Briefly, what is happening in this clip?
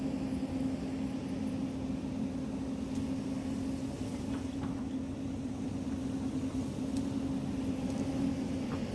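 Hyundai excavator's diesel engine running steadily under load while the bucket digs into an earth bank.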